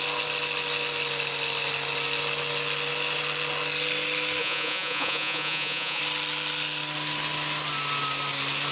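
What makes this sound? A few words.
power tool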